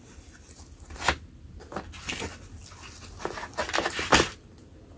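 Hands rummaging in a cardboard pizza box and tearing apart cheese-topped bread: a run of short scrapes, rustles and tears, the loudest about four seconds in.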